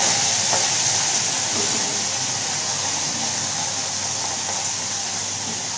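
Hot oil sizzling as freshly chopped, wet spinach leaves are tipped into a steel kadhai: a steady hiss that eases slightly as it goes on, with a couple of faint clicks in the first second.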